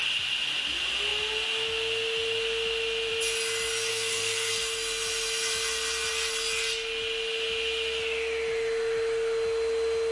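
SIP 01332 cast iron table saw's 2200 W motor starts and quickly whines up to speed. The blade cuts through a small block of wood from about three to six and a half seconds in, then the motor brake stops it within about a second, near eight seconds in. A steady lower hum from a second motor comes in about half a second in and keeps running.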